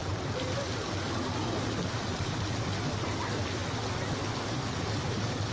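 Steady hiss of water spraying from the overhead pipes of an artificial rain shelter and falling like rain, even and unbroken.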